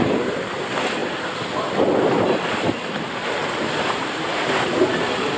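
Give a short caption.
Water rushing and splashing along a water-slide flume as a rider slides down it, heard from a camera riding just above the water.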